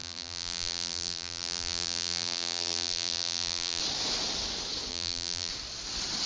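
Skis scraping across packed snow through turns: a steady hiss that swells and fades with each turn, loudest about two and a half seconds in.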